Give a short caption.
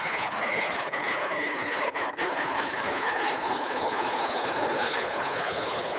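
Jet airliner engines running loud.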